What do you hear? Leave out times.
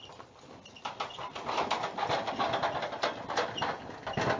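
Wheels of a Tramper off-road mobility scooter and the trailer it tows crunching over loose gravel and stones as they roll past, with many sharp stone clicks.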